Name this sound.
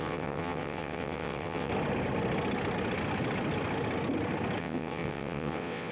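diesel locomotive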